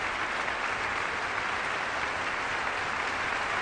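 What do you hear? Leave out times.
Large concert-hall audience applauding steadily.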